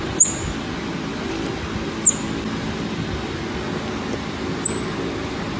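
Baby squirrel monkey giving three short, very high-pitched chirps about two seconds apart while being fed from a syringe, over a steady low hum.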